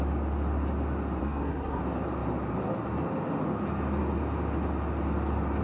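Diesel engine of a Swiss Army IVECO 6x6 truck pulling uphill under a load of about 19 tonnes, a steady low drone mixed with road noise. The lowest part of the drone dips briefly about halfway through.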